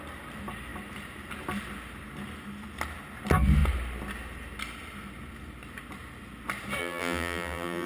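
A hard ice hockey puck impact close to the goal a little before the middle, a sharp crack with a low thud and a ringing tail, and a few lighter clicks of sticks and pucks around the rink.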